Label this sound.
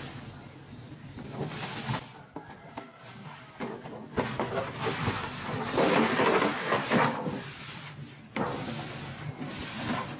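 cardboard box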